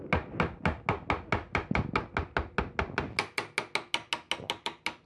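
Ball-peen hammer tapping a steel pin punch in a rapid, even series of sharp strikes, about five a second, driving an already loosened roll pin out of a Porsche G50 pedal cluster.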